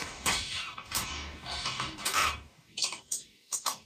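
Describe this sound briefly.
Rustling and handling noise as a person gets up from a sofa with an electric iron and walks off.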